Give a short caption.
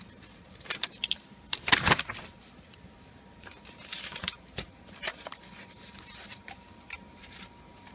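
Construction paper rustling and crackling in irregular short bursts as handmade paper cards are opened and leafed through by hand, a few handlings louder than the rest.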